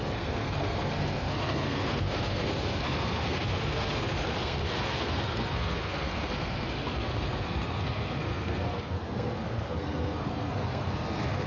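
Steady rushing rumble of O gauge model trains running on metal track, growing louder about one and a half seconds in and again near the end as cars pass close by.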